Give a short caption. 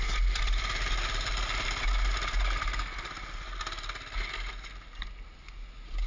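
Small single-cylinder engine of a Baja mini bike running as the bike rides over grass and gravel.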